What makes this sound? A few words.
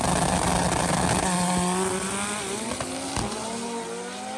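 race car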